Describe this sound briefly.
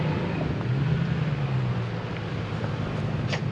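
A vehicle engine revving up and easing off a couple of times.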